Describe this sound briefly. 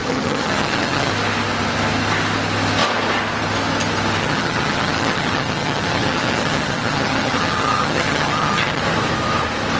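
Engine of a Menck M154 cable excavator running steadily, its note changing as the clamshell grab is worked.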